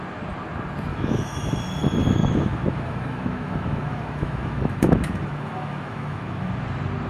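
Outdoor road traffic: vehicles running steadily with a low rumble. A short high-pitched squeal comes about one and a half seconds in, and a sharp knock about four and a half seconds in.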